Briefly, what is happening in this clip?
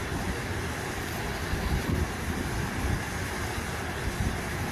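Gusty wind rumbling on the microphone in irregular low surges, over the steady rush of a shallow stream flowing below a weir.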